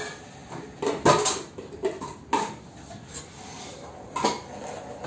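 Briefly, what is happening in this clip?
Plastic cups knocking and clacking together as they are stacked into a tower: a handful of light knocks.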